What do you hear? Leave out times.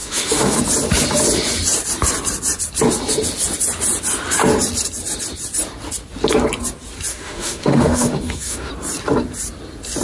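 A small brush stroking liquid finish onto a turned wooden bowl.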